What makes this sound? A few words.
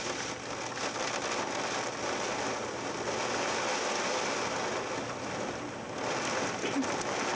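rain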